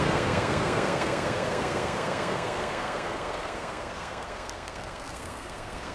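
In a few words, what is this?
ocean waves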